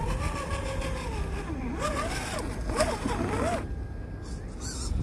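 Electric motor and gear drivetrain of a 1/10-scale RC rock crawler whining under throttle, its pitch gliding up and down with speed, then a few quick throttle blips before it stops abruptly just before four seconds in.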